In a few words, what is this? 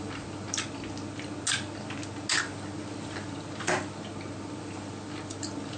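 lip smack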